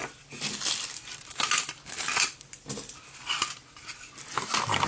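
Thin plastic packaging tray crinkling and clicking as a model boxcar body is handled and set back into it: a scatter of short crackles and clicks, with a sharper click about one and a half seconds in and another near the end.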